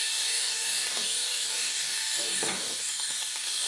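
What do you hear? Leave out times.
Metal clicks, knocks and rattles from a Singer-style Shoukat sewing machine being worked on and run by hand.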